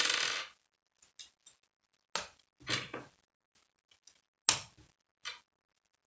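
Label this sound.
plastic toy pieces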